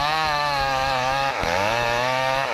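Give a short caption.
Two-stroke chainsaw cutting into the trunk of a dead, ring-barked mango tree. The engine pitch keeps dipping and recovering as the chain bogs under load.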